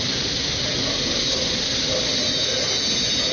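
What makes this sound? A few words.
cicadas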